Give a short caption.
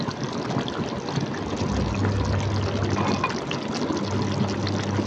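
Duck pieces in thick soy-sauce gravy boiling in an open pot, the sauce bubbling steadily.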